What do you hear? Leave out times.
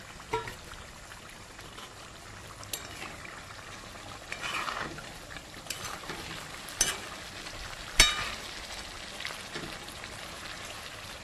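Mutton curry sizzling steadily in a black iron kadai, with a spoon scraping and clacking against the pan now and then as it is stirred.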